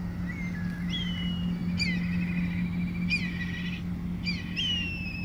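Black kites calling repeatedly: high whistles that leap up and then slide down into a long wavering trill, several calls overlapping, over a steady low hum.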